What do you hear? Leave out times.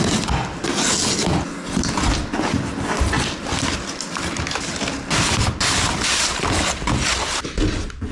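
A cardboard shipping box of live plants being opened and unpacked by hand: an irregular run of rustling, crinkling and knocks as the flaps and packing are pulled apart.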